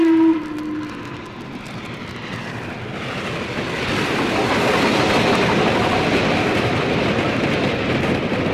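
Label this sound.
steam locomotive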